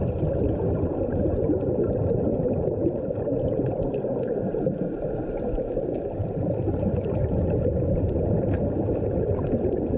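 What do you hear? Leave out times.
Muffled underwater noise picked up through a sealed GoPro dive housing: a steady low rumble.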